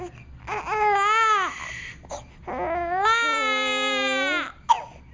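Young infant crying: a short wail about half a second in, then a longer, steadier wail from about two and a half seconds in. A sharp click near the end.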